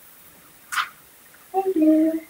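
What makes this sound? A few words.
rocks and shells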